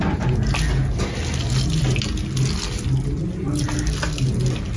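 Liquid dripping and trickling into a steel pot as a cloth bundle of crushed crab is squeezed out by hand, with small wet splashes: crab juice being strained out for a curry.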